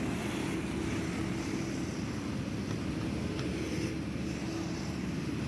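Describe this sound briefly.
Engines of several go-karts lapping a circuit, a steady continuous drone.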